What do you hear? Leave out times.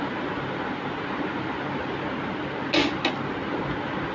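A surveillance hard disk knocking against the DVR's sheet-metal chassis as it is handled and set in place.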